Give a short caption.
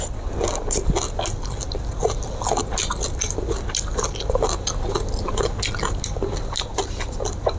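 Close-miked chewing: a person eating fried tilapia and rice with lots of short wet lip smacks and mouth clicks, with the odd crunch.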